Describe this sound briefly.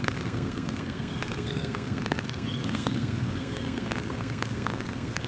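Steady patter of rain with many sharp drip ticks.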